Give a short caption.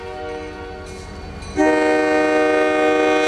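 Diesel locomotive air horn sounding long blasts for the grade crossing.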